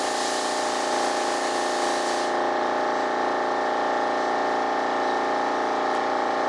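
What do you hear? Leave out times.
Shop air compressor running steadily with a layered hum, under the hiss of an air spray gun laying on primer.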